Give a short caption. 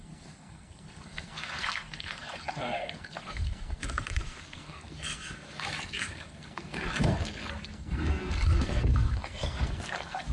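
Water splashing and sloshing around a small boat being worked through shallow creek water, with scattered knocks and clunks.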